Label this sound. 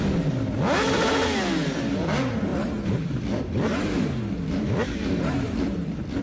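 motorcycle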